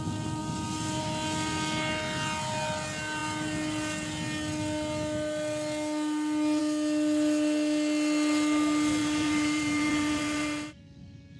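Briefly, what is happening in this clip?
Paramotor trike engine and propeller running at full power on the takeoff roll, its pitch sliding as it passes.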